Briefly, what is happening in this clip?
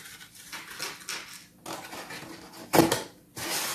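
Cardboard toy box with a clear plastic window being handled: irregular rustling and scraping, broken by a few sharp clicks.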